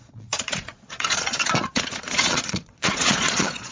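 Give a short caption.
A few small clicks.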